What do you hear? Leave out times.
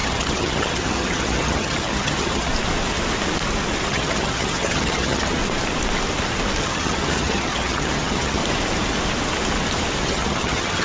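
Steady rain falling: an even hiss with scattered ticks of single drops.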